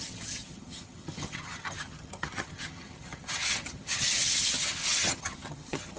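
Paper and card rustling and tapping as an LP's gatefold sleeve and inner sleeve are handled, with a longer sliding swish from about three and a half to five seconds in as the record is drawn out of its paper inner sleeve.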